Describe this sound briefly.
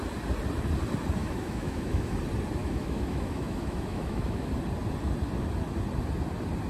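Ocean surf breaking and washing up the beach, a steady rush of noise, with wind buffeting the microphone.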